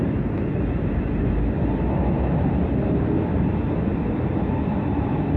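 Thameslink Class 700 electric multiple unit running into the station at low speed, a steady rumble of wheels on rail. A faint steady whine joins a little over one and a half seconds in.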